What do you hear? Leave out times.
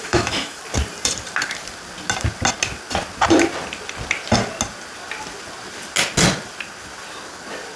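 Kitchen utensils knocking and clinking against cookware and dishes in a string of sharp taps.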